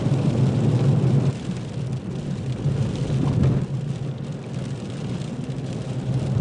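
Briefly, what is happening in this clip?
Road noise heard from inside a car driving on a snow- and sleet-covered road: a steady engine hum under the hiss of tyres on slush.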